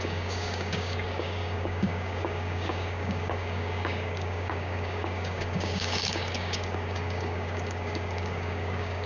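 Eating close to a microphone: a man chewing and handling a whole potato with its skin on, making scattered small clicks and taps, with a brief cluster about five and a half seconds in, over a steady low hum.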